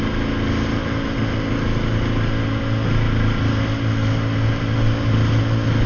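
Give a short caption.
Small inflatable speedboat's engine running steadily under way, with wind and water noise.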